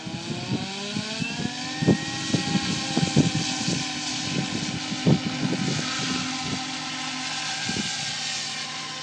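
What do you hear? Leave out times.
Electric SAB Goblin 700 RC helicopter spooling up.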